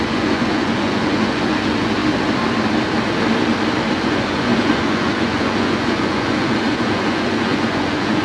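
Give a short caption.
Steady low hiss with a faint steady hum and no distinct events: background room tone.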